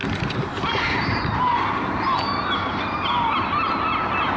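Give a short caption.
A flock of birds calling, many short calls overlapping, over steady outdoor background noise.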